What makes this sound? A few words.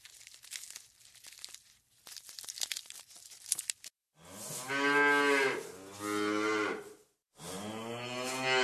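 cattle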